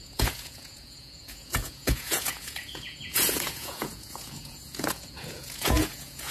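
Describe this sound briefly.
Machete blade chopping and scraping fresh cassava roots: irregular sharp knocks, some in quick pairs, with rasping scrapes as the bark is peeled away.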